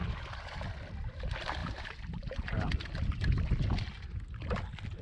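Hooked speckled trout thrashing and splashing at the water's surface beside a kayak as it is reeled in and lifted out, in several short splashes. Wind rumbles on the microphone throughout.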